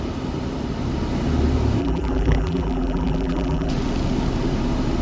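Steady engine rumble heard from inside a vehicle cab in traffic, swelling briefly about one and a half seconds in. Two faint ticks come later.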